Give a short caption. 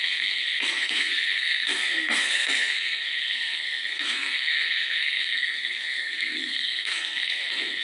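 Metal spatula scraping and clattering against a metal wok while stirring pork with shrimp paste and tomatoes.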